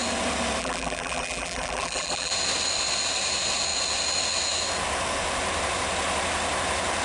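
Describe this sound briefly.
Orange KiHa 40-series diesel railcar pulling into the station and slowing to a stop: a low diesel engine rumble runs under rising wheel-on-rail noise with a few knocks.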